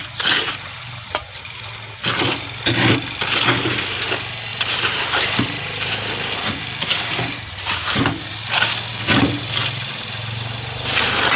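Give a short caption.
Steel trowel scraping and patting wet concrete in repeated, irregular strokes as the mix is spread and smoothed, over a low steady hum.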